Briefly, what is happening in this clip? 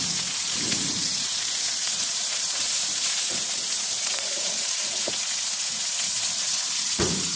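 Steaks sizzling in a hot cast iron skillet on a wood cook stove top, a steady frying hiss.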